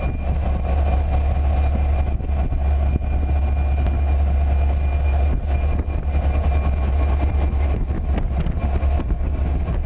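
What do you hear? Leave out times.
Renfe Class 334 diesel locomotive's Caterpillar V12 diesel engine idling with a steady, loud low hum while standing ready to depart.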